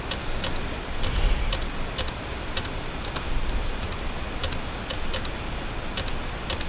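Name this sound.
computer keyboard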